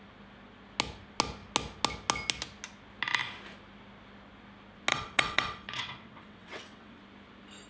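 Hand hammer striking hot steel on an anvil, each blow ringing. A quick run of about eight blows comes first, then a brief clatter. A second run of about five blows follows, then a few lighter taps.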